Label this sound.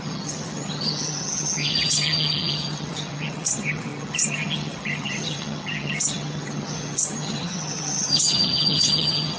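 chirping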